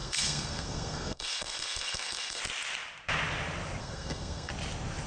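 A single sharp shot from a Calico M-100 .22 LR rifle about a third of a second in, followed by steady outdoor background with a few faint clicks.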